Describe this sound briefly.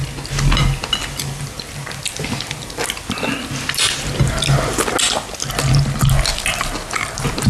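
Close-up mouth sounds of people eating fufu and banga soup by hand: chewing and biting, with frequent irregular wet clicks and smacks.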